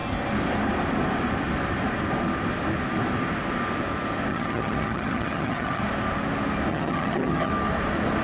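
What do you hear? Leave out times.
Train running, a steady rumble and rush with a faint constant whine, likely a rail journey into Yokohama Station.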